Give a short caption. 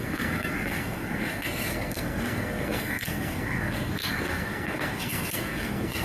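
Hand mixing and kneading pomelo pulp with green chilli and salt in a stainless steel plate, with scattered sharp clicks and taps of fingers against the metal plate.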